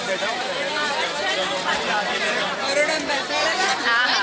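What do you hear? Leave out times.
Crowd chatter: many people talking at once in a steady babble, with no single voice standing out.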